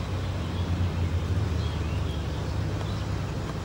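Off-road SUV engine running low and steady near idle as the vehicle crawls slowly down over rocks.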